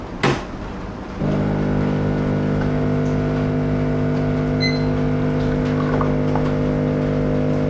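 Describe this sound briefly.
A sharp knock.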